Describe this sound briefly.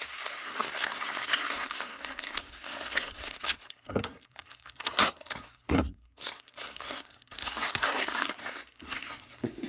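Packing material being crumpled and crinkled while a small item is packed into a cardboard shipping box, in several long rustling stretches broken by short sharp knocks of the box being handled.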